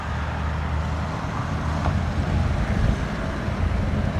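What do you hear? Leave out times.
A motor's steady low hum that grows a little louder, with a faint hiss over it.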